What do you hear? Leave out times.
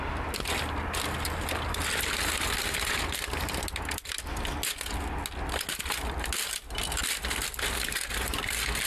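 Plastic casing and internal parts of a fax machine cracking, snapping and crunching under repeated boot stomps, in a dense stream of sharp breaks.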